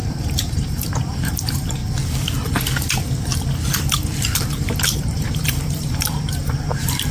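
Close-up eating of rice porridge and braised fish: chewing and biting with scattered small clicks, over a steady low hum.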